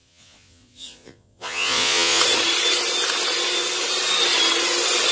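Electric hand mixer switched on about one and a half seconds in, then running steadily with a steady whine as its beaters cream butter and caster sugar in a plastic bowl. A few faint handling clicks come before it starts.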